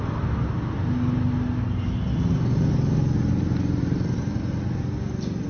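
Steady low background rumble, with a faint droning tone in it.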